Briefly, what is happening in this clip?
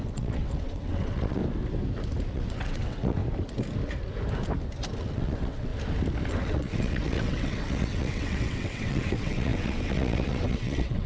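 Wind buffeting the microphone of a mountain bike rider on a trail, with a steady low rumble and many small clicks and rattles from the bike over rough ground.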